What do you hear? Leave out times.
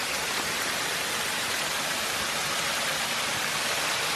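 Small waterfalls pouring off rock ledges and splashing onto rock and into a shallow pool: a steady rushing splash of falling water.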